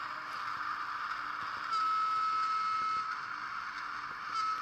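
Model Class 09 0-6-0 diesel shunter running slowly on curved model track, with a steady running noise. About two seconds in a clear high steady tone sounds for about a second and a half, and a brief one follows near the end.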